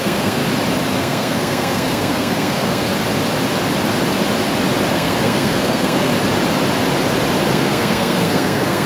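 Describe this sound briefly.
Heavy rain falling steadily: an even, continuous hiss.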